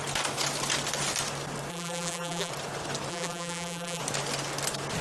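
Newborn elephant calf and its mother stepping over dry twigs and sand, with a few sharp crackles and snaps in the first second or so. A steady low hum and a soft hiss run underneath.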